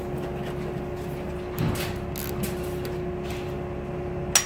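Light metal handling noises and faint clicks on the engine over a steady background hum, then a sharp metallic click near the end as the cam timing tool slides into place on the BMW S1000RR's camshaft.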